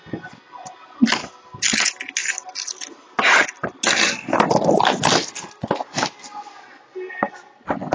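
Plastic shrink-wrap crackling and tearing as it is pulled off a sealed trading-card box, with the cardboard box being handled, in a series of irregular crackling bursts.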